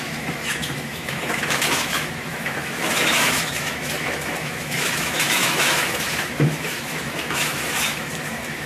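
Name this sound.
crawfish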